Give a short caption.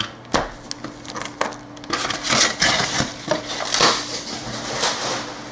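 Trading card boxes and packs being opened and handled by hand: cardboard rustling and tearing and card packs crinkling, broken by irregular taps and clicks, with a few short quieter pauses.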